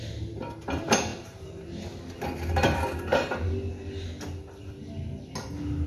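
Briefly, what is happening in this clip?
Irregular metallic clinks and knocks of spanners and metal parts being handled while a motorcycle engine's exhaust and underside are dismantled.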